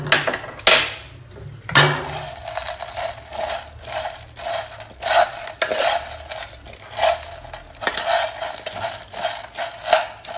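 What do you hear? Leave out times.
Chopsticks stirring and tossing dried small fish and minced garlic in a metal frying pan: continuous scraping and clicking against the pan.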